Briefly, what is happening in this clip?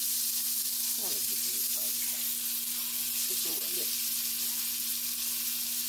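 Seasoned lamb chops sizzling as they are laid one by one into a hot pan of foaming butter, oil and garlic.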